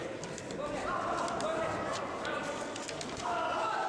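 Indistinct voices calling and shouting in a sports hall, with scattered short sharp clicks; the voices get louder near the end.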